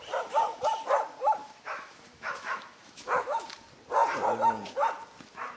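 Hunting dogs barking and yelping in quick runs of short, high calls, twice, with a lower call that drops in pitch between them.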